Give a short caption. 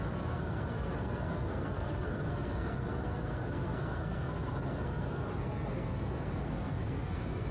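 Steady road and engine noise heard inside a car cruising on a highway, a low rumble of tyres and engine.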